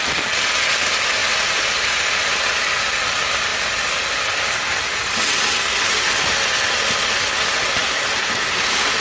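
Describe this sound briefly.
Turkey bacon sizzling on a hot cast iron Dutch oven lid flipped over as a griddle.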